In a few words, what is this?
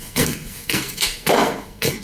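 cat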